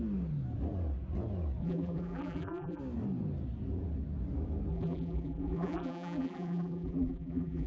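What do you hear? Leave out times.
Sport motorcycle engine revved in sharp up-and-down blips several times, with a steady engine drone underneath through the latter half.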